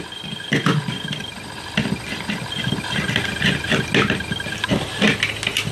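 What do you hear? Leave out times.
Irregular light clicks and taps of small parts being handled and fitted by hand into a toggle switch's plastic housing, a few sharper clicks standing out among softer ones.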